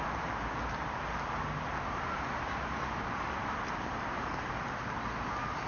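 Steady rumble of road traffic, with a short high chirp about five seconds in.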